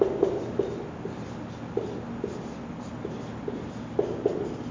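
Marker pen writing on a whiteboard: a run of short, uneven squeaky strokes as the letters are drawn, denser near the start and again toward the end.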